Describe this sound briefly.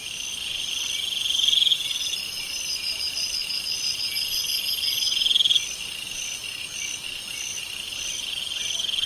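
Night insects chirring steadily in a repeating pulse throughout.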